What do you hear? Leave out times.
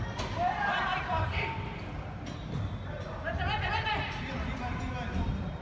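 Players and onlookers shouting during an indoor soccer game in a large hall, with a few sharp thuds of the ball being kicked.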